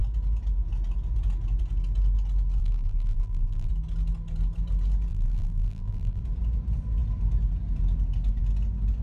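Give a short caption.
Engine of a lifted Ford monster truck revving as it drives past, with several rising pitch sweeps.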